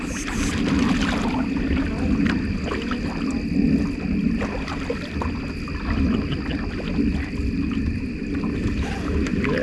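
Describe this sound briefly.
Swift Keewaydin canoe being paddled on calm water: paddle strokes, drips and water moving along the hull, with scattered small clicks over a low steady rumble.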